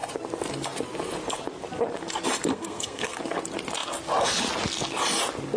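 Close-up mouth sounds of a person eating soft durian mille crepe cake: repeated wet clicks and smacks of lips and tongue as he bites and chews the cream layers.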